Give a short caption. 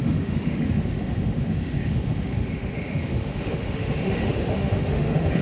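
Empty intermodal well cars of a freight train rolling past close by.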